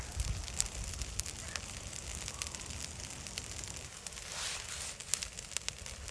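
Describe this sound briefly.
Brush pile of green conifer boughs burning, crackling with many sharp pops over a low rumble.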